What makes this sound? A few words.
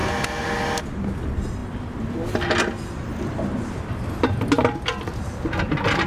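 furniture setup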